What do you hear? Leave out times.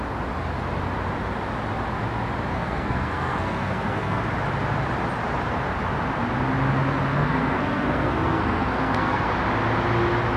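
Steady road traffic noise.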